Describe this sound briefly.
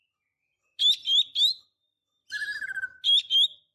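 Female oriental magpie-robin calling in its breeding-condition (birahi) call, used to lure a male. The calls come in bursts of rapid chirps and whistled trills mixed with short lower notes, with brief silent gaps between bursts.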